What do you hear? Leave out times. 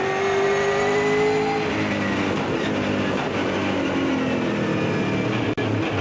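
V8 touring car race engine heard from inside the cabin under hard driving. Its pitch climbs repeatedly, breaking sharply at each upshift, and falls away between climbs as the car slows for corners.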